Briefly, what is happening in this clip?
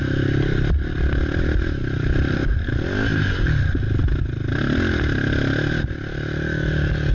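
Racing ATV's engine revving up and down as it is ridden hard, easing off briefly now and then, with constant rattling and knocks from the machine over rough ground.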